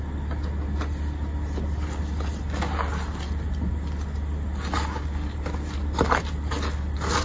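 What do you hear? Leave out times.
Hands working with plastic compost buckets and soil: scattered scrapes, rustles and light knocks, with a few sharp clicks.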